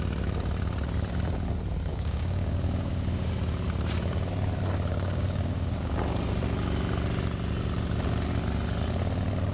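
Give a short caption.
Harley-Davidson V-twin motorcycle engines running at low speed, a steady low rumble.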